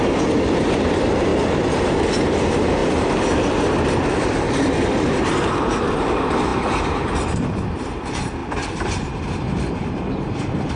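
Freight train of mineral hopper wagons rolling past, the wheels rumbling and clacking over the rail joints. The last wagon goes by about seven or seven and a half seconds in, and the clatter then fades as the train moves away.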